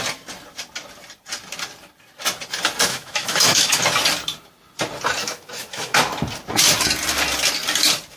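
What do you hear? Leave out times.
Irregular clinks, knocks and metallic clattering of parts and tools being handled as an old tube television is taken apart.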